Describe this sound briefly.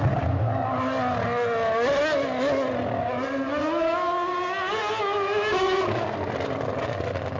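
Honda RA108 Formula One car's 2.4-litre V8 revving hard, its pitch rising and falling again and again as it accelerates and slows.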